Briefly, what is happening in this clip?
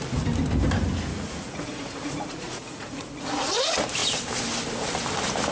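Someone moving about and handling a door: a string of knocks, clicks and rustling.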